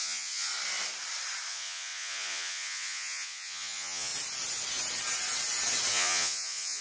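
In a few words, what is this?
angle grinder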